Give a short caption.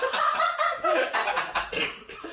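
Several men laughing together, chuckling and snickering, with a few words mixed in.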